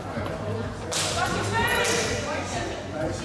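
A volleyball struck hard twice in play, two sharp smacks about a second apart, the first a little over half a second in, each echoing briefly in the sports hall.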